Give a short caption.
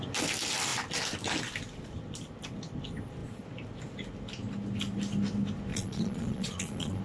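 Close-miked chewing of butter-toasted French bread: many small wet mouth clicks and smacks.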